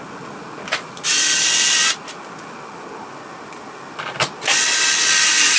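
Cordless electric screwdriver driving screws into a laptop's underside, its motor whining in two short runs: one about a second in lasting under a second, the other from about four and a half seconds in. Sharp clicks come just before each run as the bit engages the screw.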